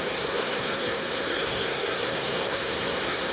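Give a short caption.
Heavy, steady downpour of rain falling on a tiled rooftop terrace.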